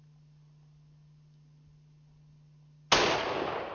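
A single loud gunshot near the end, with a long echo trailing off over more than a second. Before it there is only a faint steady low hum.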